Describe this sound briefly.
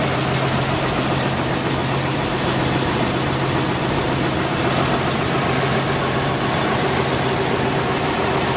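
White 160AX 386-cubic-inch six-cylinder gasoline engine of an M2A1 halftrack idling steadily, freshly rebuilt and being run in.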